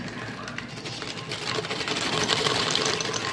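Baked almonds poured from a plastic bag into a blender jar, a rapid patter of nuts clattering against the jar and onto each other.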